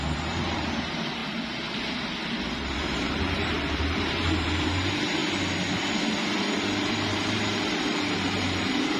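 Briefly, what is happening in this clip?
A light dump truck's diesel engine labouring under load as it climbs a slippery, muddy hill, growing louder as the truck comes closer.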